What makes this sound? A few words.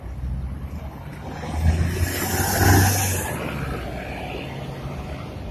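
bus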